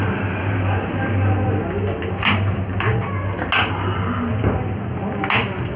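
Knife chopping green chillies on a plastic cutting board: four sharp knocks of the blade on the board, a second or two apart, over a faint background of voices.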